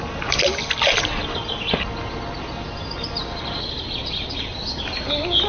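A released roach hits the water in two quick splashes about half a second in, against a quiet outdoor background.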